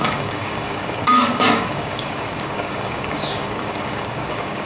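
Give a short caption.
Mung bean and carrot fritters deep-frying in oil in a stainless steel wok: a steady frying hiss. About a dozen sharp metal clinks break through it as a steel ladle knocks against the wok while turning them.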